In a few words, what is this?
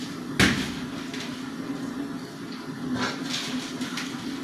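knock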